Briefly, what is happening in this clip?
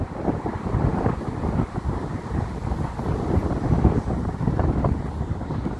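Wind buffeting the microphone.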